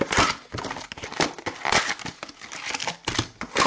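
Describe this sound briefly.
Plastic wrapping and sealed trading-card packs from a Topps Champions League Showcase box crinkling and tearing as they are unwrapped and handled, mixed with many short knocks of cardboard boxes and packs being set down.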